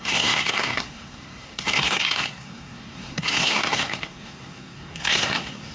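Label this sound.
hoe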